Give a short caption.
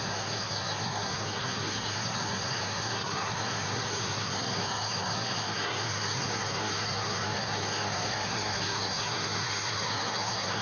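A steady chorus of insects with continuous high trilling and chirping, over a low steady hum.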